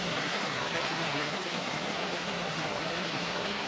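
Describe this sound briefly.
The upper Bode waterfall, a mountain stream cascading down between mossy boulders, with a steady rush of falling water.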